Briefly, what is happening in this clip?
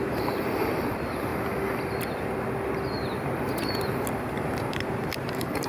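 Outdoor ambience: a steady low background rumble and hum, with a few brief high bird chirps and scattered faint clicks.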